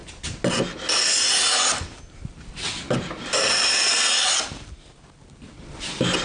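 Hand plane cutting along the edge of a board held upright in a vise. There are two long strokes of a little under a second each, with the rasping hiss of the shaving coming off. Short knocks sound between the strokes.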